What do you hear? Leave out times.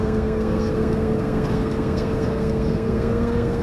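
2018 Honda CBR1000RR Fireblade's inline-four engine running at speed.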